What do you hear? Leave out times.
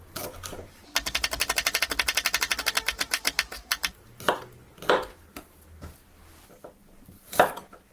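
Kitchen knife on a wooden cutting board: scattered single cuts and knocks.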